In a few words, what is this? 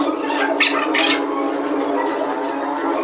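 floor tile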